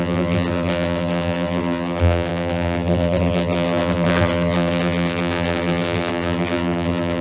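Vacuum cleaner running steadily with a constant whine, its narrow nozzle worked along the carpet edge at the skirting board.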